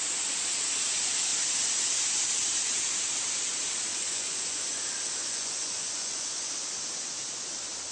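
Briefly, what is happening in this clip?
Waterfall and river rapids rushing in a steady hiss.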